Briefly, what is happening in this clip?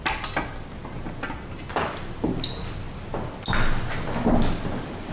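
Metal bike parts and tools being handled: irregular clinks, taps and knocks.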